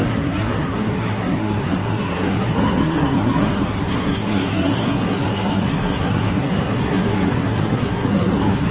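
Freight cars loaded with waste containers rolling past on the rails: a steady rumble of steel wheels on track.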